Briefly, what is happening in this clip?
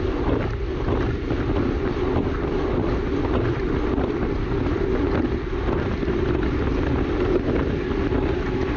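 Wind rushing steadily and loudly over the microphone of a bicycle-mounted camera at racing speed in a criterium.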